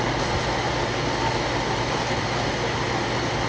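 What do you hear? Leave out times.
Steady low hum and faint hiss of room tone.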